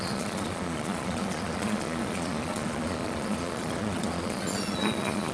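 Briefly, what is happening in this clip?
Steady running, trickling water with a low steady hum under it, and a few short high chirps here and there.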